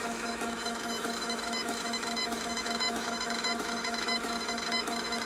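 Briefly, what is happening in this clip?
Zebra GK420d direct thermal desktop label printer feeding out a continuous run of labels, its motor giving a steady, even whine.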